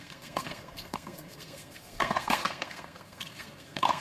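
Fronton rally: sharp cracks of the ball struck by rackets and smacking the court's walls and floor, in quick clusters about two seconds in and again near the end.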